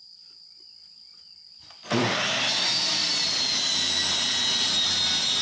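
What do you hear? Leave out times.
Ryobi miter saw making two cuts through wooden boards.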